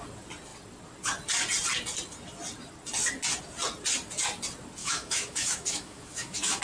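A deck of playing cards being handled and shuffled between the hands: a run of short, crisp card snaps and flicks starting about a second in.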